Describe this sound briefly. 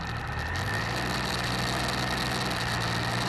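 Motorcycle engine pulling uphill, its note climbing and falling.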